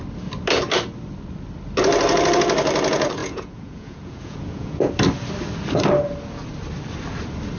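Industrial lockstitch sewing machine stitching in bursts: two brief runs, a longer run of about a second and a half in the middle, then two more brief runs.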